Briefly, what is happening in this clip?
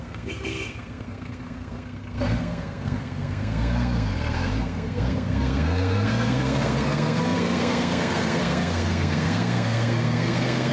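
Nissan 4x4's engine revving hard under load in deep mud.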